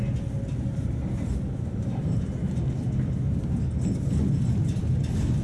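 Tatra T3 tram running along the track: a steady low rumble of wheels on rails and running gear, getting a little louder with some clattering in the second half.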